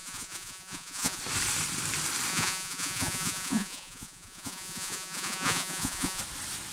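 Bubble wrap crinkling and rustling as it is handled and pulled away, a dense crackle of small plastic clicks.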